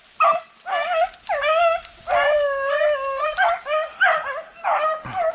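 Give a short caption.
Pack of beagles baying and howling in a continuous run of drawn-out, pitch-bending calls, several voices overlapping at times: hounds giving tongue while running a rabbit's scent trail.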